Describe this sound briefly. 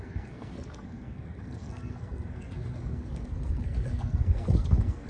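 Small lake waves lapping onto a sandy shore, washing in and out in uneven surges.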